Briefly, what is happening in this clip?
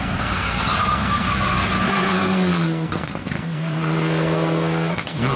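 Mitsubishi Lancer Evolution IX rally car's turbocharged four-cylinder engine running hard at speed as the car passes and pulls away. It holds steady notes that step down in pitch a few times.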